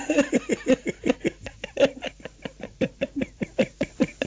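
A person's voice in rapid, short, evenly spaced syllables, about seven a second.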